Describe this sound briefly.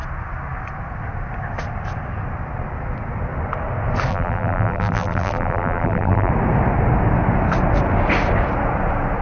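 Rustling of a woven plastic sack with scattered clicks and knocks as pequi fruits are handled in it, over a steady low rumble.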